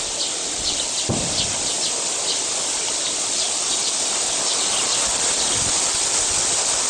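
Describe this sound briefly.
Small songbirds chirping and singing in the background, many short high calls overlapping.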